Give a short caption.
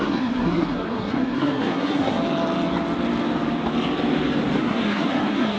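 GT3 race car engines running at speed on the circuit, a steady loud drone whose engine notes drift slowly in pitch.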